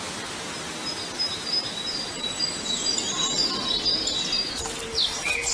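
Forest ambience: a steady hiss with birds chirping and singing, starting about a second in and growing busier near the end. A low steady tone joins about four and a half seconds in.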